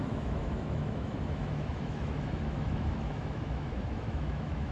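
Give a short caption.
V/Line VLocity diesel multiple unit running close by.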